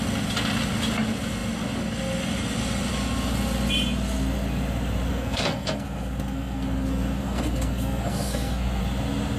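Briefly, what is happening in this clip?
Hidromek 220LC hydraulic excavator's diesel engine running steadily under working load while it digs and loads rock. Scattered knocks and clatters of stone against the bucket and truck.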